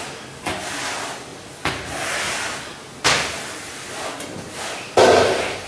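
Several sharp knocks and bangs, roughly one every second or so, each with a short echoing tail in a tiled washroom; the loudest bang comes near the end.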